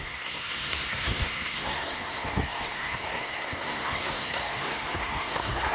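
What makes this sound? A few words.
zip line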